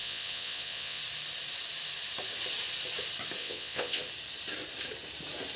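Diced snake gourd frying in a hot pan with a steady sizzle, stirred with a wooden spatula. The spatula knocks and scrapes against the pan a few times in the second half.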